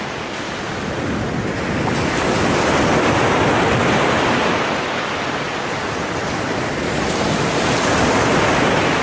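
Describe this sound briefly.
Ocean surf: waves breaking and washing back.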